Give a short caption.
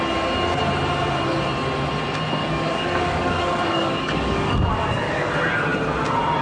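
Steady shipboard noise on a Navy vessel's deck, a low machinery rumble with wind, under indistinct voices.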